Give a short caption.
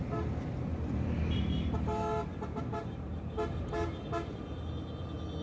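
Road traffic.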